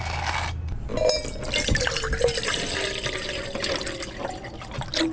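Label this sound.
pouring water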